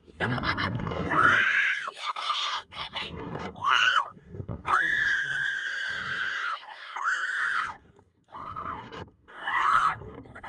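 Two riders on a slingshot ride screaming and shrieking as they are flung and bounced. The shrieks come in a run of short and long cries, the longest a steady high scream about five seconds in that lasts nearly two seconds.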